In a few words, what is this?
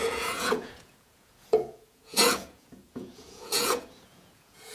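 hand plane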